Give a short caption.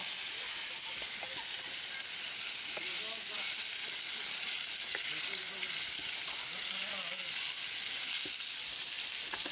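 Prawns and sliced onions frying in hot oil in an aluminium pot, with a steady sizzle, and a spatula scraping and clicking against the pot as they are stirred.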